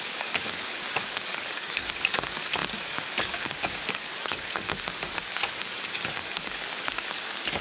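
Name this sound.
rain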